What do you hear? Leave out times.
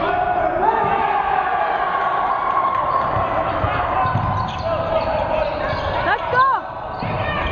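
A basketball bouncing on a hardwood gym floor amid continuous overlapping chatter from spectators and players in a large gymnasium.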